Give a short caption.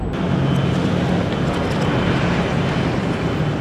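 City street traffic.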